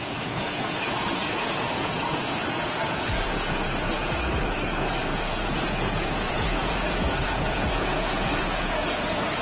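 Stone-crushing plant running: belt conveyor and crusher machinery make a steady, dense noise, and crushed stone pours off the end of a conveyor onto a pile. A low hum comes in about three seconds in.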